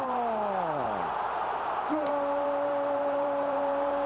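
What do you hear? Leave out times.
A television commentator's drawn-out goal cry over steady crowd noise, marking a goal just scored.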